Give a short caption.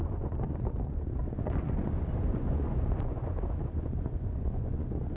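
Airflow of a hang glider in flight buffeting the glider-mounted camera's microphone: a loud, steady low rush of wind noise.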